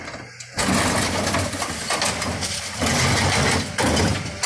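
Geesinknorba Combi-split bin lifter on a refuse truck emptying two wheelie bins into the hopper and lowering them: the hydraulics run while rubbish tumbles out and the bins clatter against the lifter. The noise starts up under a second in and is loudest in the last two seconds.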